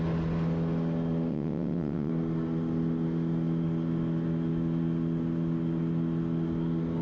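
Outboard motor of a small river boat running steadily at cruising speed, a constant hum holding one pitch.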